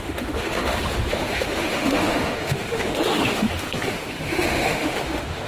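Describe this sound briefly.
Small waves lapping and trickling over the rocks at the water's edge, with a few scattered clicks and knocks.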